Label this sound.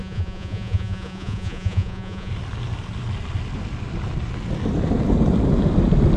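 wind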